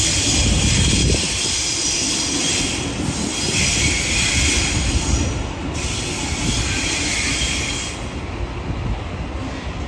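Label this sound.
train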